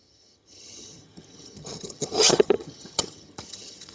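Damascus steel knife blade slicing thin slivers from the edge of a phone book: soft papery scrapes, the loudest strokes about two and a half seconds in, with a few small clicks after.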